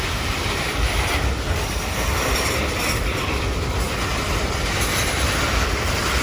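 Union Pacific freight train's cars rolling past on the rails: a steady, unbroken rumble of wheels on track with mechanical clanking.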